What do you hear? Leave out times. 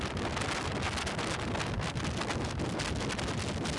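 Wind buffeting a motorcycle-mounted microphone over the motorcycle's engine running.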